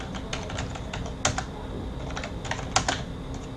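Computer keyboard typing: a run of irregular key clicks, with two louder strokes about one and a half and three seconds in.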